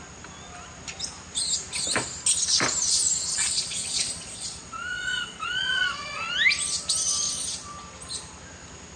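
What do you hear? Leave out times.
Long-tailed macaques calling.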